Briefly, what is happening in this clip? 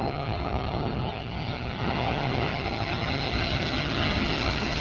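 USAF C-17 Globemaster III's four Pratt & Whitney F117 turbofans on final approach: jet engine noise with a high whine that builds as the aircraft passes low and close.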